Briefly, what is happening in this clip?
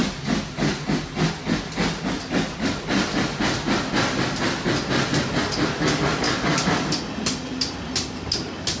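Steam locomotive working past.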